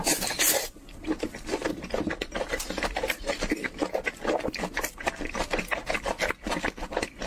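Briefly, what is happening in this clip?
Close-miked chewing and mouth sounds of a person eating red-sauced seafood and mushrooms, a dense run of small wet clicks and smacks.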